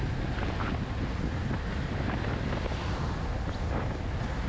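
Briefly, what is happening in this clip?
Wind buffeting the microphone of a camera carried on a moving ride: a loud, steady rush, heaviest in the low end.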